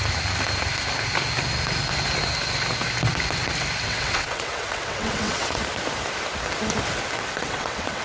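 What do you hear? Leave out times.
Rain falling on a tarp shelter: a steady hiss with many sharp drop ticks.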